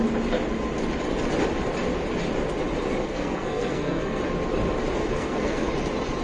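Steady running noise inside a KL Monorail car in motion: rubber tyres rolling along the concrete guideway beam, with a faint steady whine and a few light clicks.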